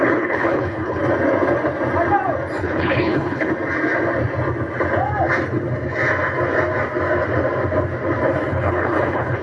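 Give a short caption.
Onboard sound of a carrilana, a wooden gravity kart, running downhill at speed, heard through a TV speaker: a steady rattling rumble of its wheels on the asphalt.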